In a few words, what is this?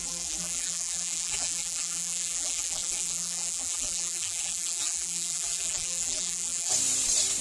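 frying onions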